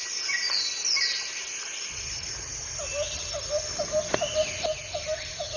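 Tropical forest ambience: birds chirping and whistling with falling calls, over a steady high insect drone. About halfway through, a low, short note begins repeating about three times a second.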